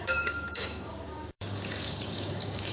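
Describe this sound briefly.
Metal spoon beating raw eggs in a ceramic bowl.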